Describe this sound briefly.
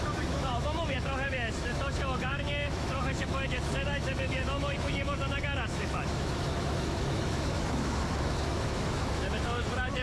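Massey Ferguson 86 combine harvester running steadily while harvesting grain, a constant loud rumble of engine and threshing machinery heard from inside the cab. Men's voices talk over it in several stretches.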